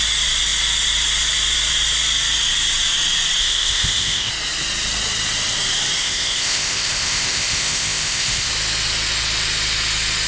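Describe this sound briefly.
Pressure-washer lance spraying a wide fan of liquid onto block paving: a steady hiss of spray over a low, even hum.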